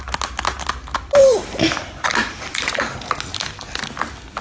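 Small hinged plastic toy cases (Shopkins Petkins backpacks) being handled and snapped open: a run of sharp plastic clicks, the loudest about halfway through, with the crinkle of a thin plastic wrapper being handled.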